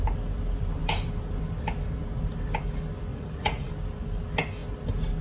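Small kitchen knife slicing through a soft avocado half and tapping the wooden cutting board at each cut: a row of light, evenly paced knocks, a little under one a second.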